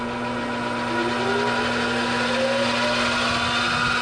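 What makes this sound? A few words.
milling machine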